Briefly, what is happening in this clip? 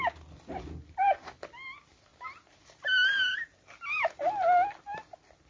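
Newborn toy poodle puppies crying in a string of short, high squeaks that bend in pitch.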